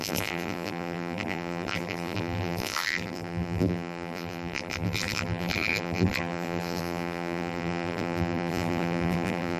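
Plastic case of a small USB phone charger being forced apart with pliers because it would not open: two sharp cracks near the start, a loudest snap about two and a half seconds in, then a run of smaller clicks as the pieces come apart.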